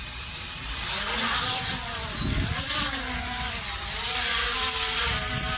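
Small quadcopter drone's motors and propellers spinning up and lifting it off, starting about a second in: a whine whose pitch rises and falls as the motors change speed.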